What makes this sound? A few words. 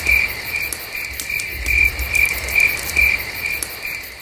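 cricket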